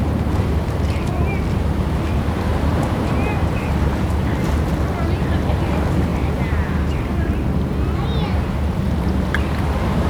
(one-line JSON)
{"title": "花瓶岩, Hsiao Liouciou Island - Small beach", "date": "2014-11-01 09:46:00", "description": "In the small coastal, Sound of the waves, Tourists, Cruise whistle\nZoom H2n MS +XY", "latitude": "22.36", "longitude": "120.38", "altitude": "2", "timezone": "Asia/Taipei"}